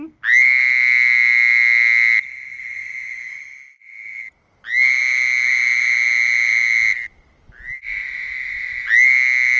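Toad trilling with its throat sac inflated: three long, steady, high buzzing trills of about two seconds each, with fainter, shorter trills between them.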